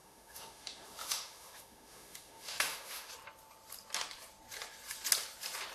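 Sheet of paper being unfolded and handled, giving light rustles and crinkles at irregular intervals.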